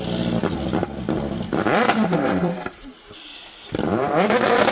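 Citroën Xsara WRC rally car's turbocharged four-cylinder engine revving hard, its pitch swooping up and down with throttle and gear changes. It drops away for about a second past the halfway point, then revs loudly again.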